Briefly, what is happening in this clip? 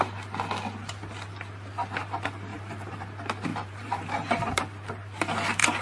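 Thin clear plastic container being handled and tipped, giving scattered light clicks, taps and crinkles at irregular intervals over a steady low hum.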